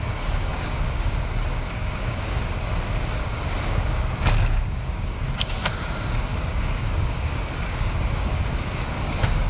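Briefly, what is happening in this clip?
Wind buffeting the microphone of a camera on a moving bicycle, a steady low rumble mixed with tyre noise on pavement. There are four short sharp clicks.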